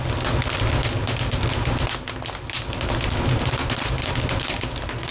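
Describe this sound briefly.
Wood logs burning on a fireplace grate, crackling with a dense, irregular run of sharp pops and snaps, some louder than the rest.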